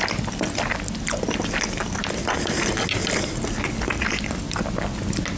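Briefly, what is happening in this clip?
Close-up eating sounds of a khinkali dumpling being bitten into and chewed, with many short smacks and clicks of the mouth.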